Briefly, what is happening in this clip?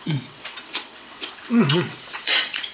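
Fork and fingers clinking against dinner plates at the table, a scattering of short sharp clicks.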